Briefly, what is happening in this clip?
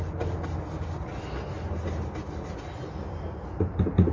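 Round bristle wax brush scrubbing black wax into a painted timber cupboard door, a steady rubbing of bristles on wood.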